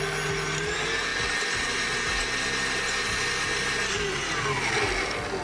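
KitchenAid Ultra Power stand mixer whipping gelatin and cool water with its wire whisk. The motor whine rises as it starts, runs steady, then winds down over the last couple of seconds as it is switched off.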